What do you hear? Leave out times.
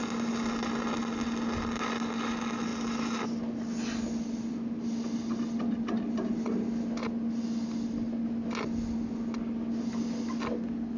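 Stick-welding arc crackling steadily as a bead is run on a steel fish plate, over a steady low hum.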